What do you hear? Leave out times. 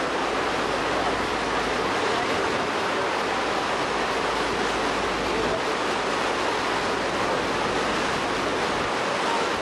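Steady rushing of water and wind aboard a moving boat.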